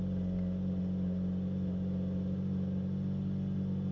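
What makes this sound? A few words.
car engine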